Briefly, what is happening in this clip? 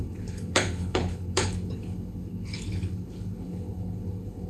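Rice flour, milk and water being mixed into a thin batter in a glass bowl: soft wet stirring with scattered light clicks against the glass, over a faint steady low hum.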